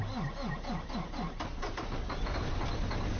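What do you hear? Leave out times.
Semi-truck diesel engine starting up and settling into a steady idle.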